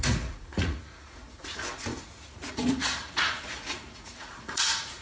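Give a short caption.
Pine boards of a beehive roof knocking and bumping as they are handled and lifted.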